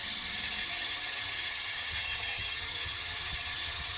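DeWalt jobsite table saw running and ripping a sheet of half-inch plywood, a loud, steady cutting noise.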